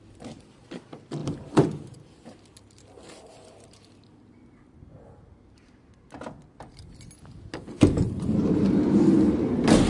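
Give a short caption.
Keys jangling and clicking in the side sliding-door lock of a 2008 Fiat Ducato van.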